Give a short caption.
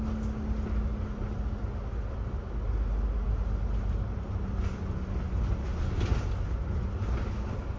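Double-decker bus running, heard from on board.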